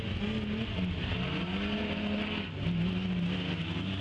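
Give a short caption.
Several stockcar engines racing on a dirt oval, revving up and down through the corner, their overlapping pitches rising and falling continuously.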